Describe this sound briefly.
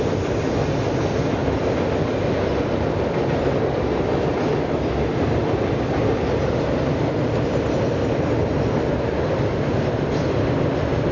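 Double-stack intermodal freight train rolling steadily over a steel trestle bridge: a continuous rumble of wheels on rail.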